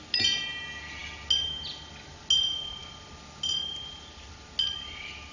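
Chimes ringing: a bright ringing note struck about once a second, each one fading away, over a steady low hum. A short falling squeak comes near the end.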